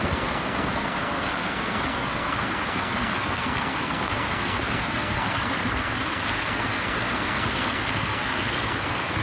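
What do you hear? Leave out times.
Steady rushing of flowing water, an even, unbroken noise.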